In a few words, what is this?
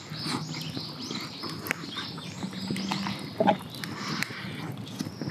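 outdoor ambience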